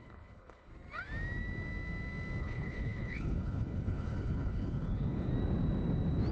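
Electric motor of an RC glider whining, its pitch stepping up several times as the throttle is opened, with a rush of propeller and wind noise that grows louder.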